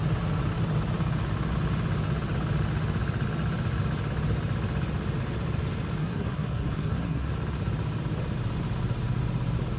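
Outrigger fishing boat's engine running steadily under way, with a constant rush of water and wind.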